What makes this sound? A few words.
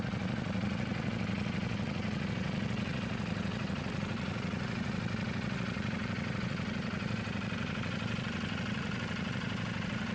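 motorcycle engine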